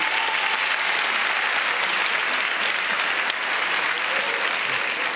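A large audience applauding, a dense, steady clapping that holds at full strength throughout.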